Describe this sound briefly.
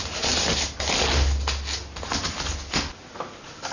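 Woven basket being handled close up.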